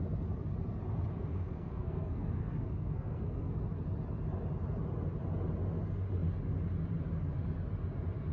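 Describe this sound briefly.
Road noise inside a car cabin at freeway speed: a steady low rumble of tyres and engine.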